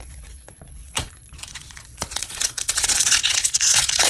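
Light clicks of trading cards being handled. From about halfway, a foil trading-card pack wrapper is torn open and crinkled, the crackling getting louder towards the end.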